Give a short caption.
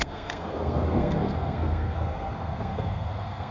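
A vehicle passing by.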